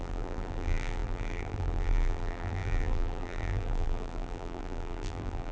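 A crow cawing about five times in a quick run, roughly half a second apart, over a low background rumble.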